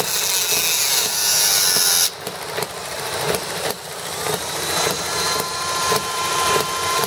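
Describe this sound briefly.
Handheld rotary tool running at high speed with a cut-off wheel, its motor whining and wavering in pitch as the wheel cuts through small brass radiator pipes. The cutting comes as louder, hissing grinding spells.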